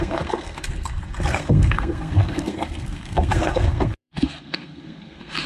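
Kayak paddling on a shallow creek: irregular paddle splashes and knocks against the hull over moving water, the loudest knock about two seconds in. The sound cuts off abruptly about four seconds in, leaving only faint water noise.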